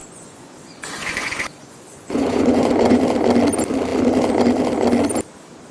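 A small battery-powered electric motor of a miniature model machine running with a steady buzz and gear rattle. It runs briefly, stops, and then runs again for about three seconds before cutting off abruptly.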